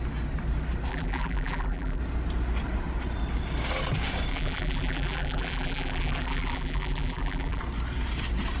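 Eating sounds: chewing, with a plastic fork clicking and scraping in a plastic takeout bowl. Near the end a paper napkin rustles. A steady low hum of the car cabin runs underneath.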